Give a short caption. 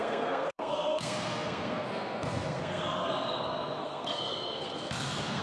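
Volleyball match sound in a reverberant sports hall: players' shouts and ball hits echoing.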